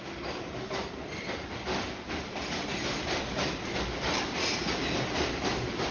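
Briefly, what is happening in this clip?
New York City subway train pulling out and running past along the platform, steel wheels clicking rapidly over the track with a low rumble.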